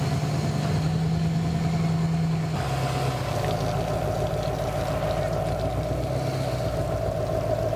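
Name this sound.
vehicle engine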